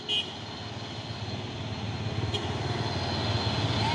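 Heavy diesel trucks, led by a Mitsubishi Fuso cargo truck, running slowly past close by in a line of traffic; the low engine sound grows steadily louder.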